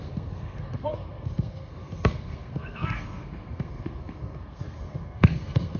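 Three sharp thuds of a football being struck, about two to three seconds apart, the last one near the end the loudest.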